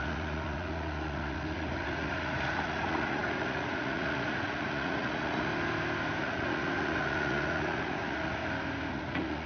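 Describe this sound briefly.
Diesel engine of a small CAT crawler excavator running steadily as it digs and swings, its note changing a couple of times as the work load comes and goes.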